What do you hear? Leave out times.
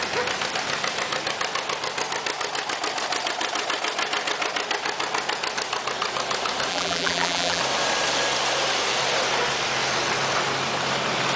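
Farm tractor engines running as a line of tractors drives past.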